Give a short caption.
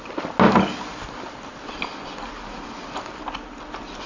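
A person eating at a table after a shot: chewing.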